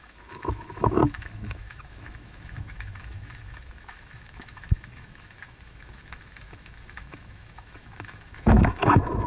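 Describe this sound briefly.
Underwater speargun shot.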